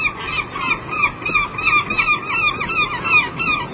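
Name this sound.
bird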